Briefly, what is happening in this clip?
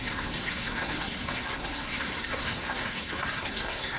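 Shallow forest brook trickling and splashing over stones and gravel.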